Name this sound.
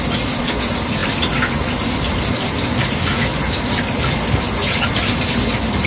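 water tap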